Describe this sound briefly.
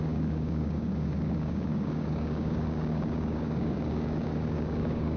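Aviat A-1C Husky's piston engine and propeller running with a steady drone in cruise, mixed with rushing air, heard from a camera mounted on the airframe.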